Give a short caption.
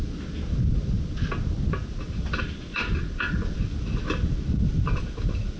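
Wood fire burning in a homemade steel rocket stove, crackling with irregular sharp ticks over a low rumble.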